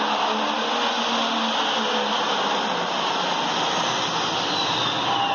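Competition pulling tractor's engine running flat out under load as it drags a weight-transfer sled down the pulling track, a loud, steady engine sound.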